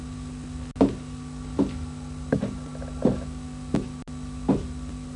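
Footsteps of a person walking across a wooden floor, about seven evenly paced steps, over a steady low electrical hum.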